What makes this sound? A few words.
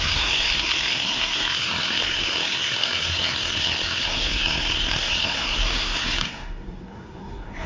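hair clipper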